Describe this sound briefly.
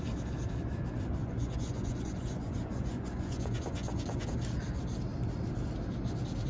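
Wooden graphite pencil shading on paper, the lead rubbing back and forth in quick, continuous strokes.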